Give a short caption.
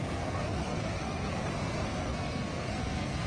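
Ocean surf breaking on a sandy beach, mixed with wind buffeting the microphone, a steady noise heaviest in the low end.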